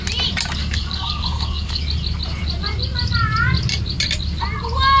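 Birds chirping: a fast, even run of high chirps, about six a second, with louder sweeping calls now and then, the loudest near the end. A few sharp light clicks come near the start and again about two thirds of the way in.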